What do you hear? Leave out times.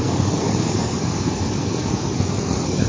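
Steady roar of an iron ore shiploader at work, with ore pouring from its chute into a bulk carrier's hold.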